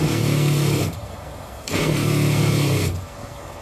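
Boat's fresh water pump running in two short bursts of about a second each, stopping in between. It is pressurising the water line after a leaking fitting was resealed with Teflon tape, and the fitting now holds.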